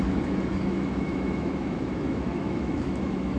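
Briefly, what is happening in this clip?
Vande Bharat Express electric train running past at speed.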